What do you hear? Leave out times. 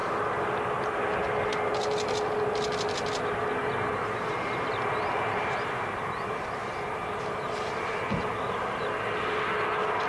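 Embraer E190-E2's geared turbofan engines running at low thrust as the jet taxis.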